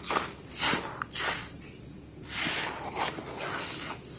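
Soapy foam sponge squeezed and kneaded by hand in thick lather, giving a string of short wet squishes with a longer one in the middle.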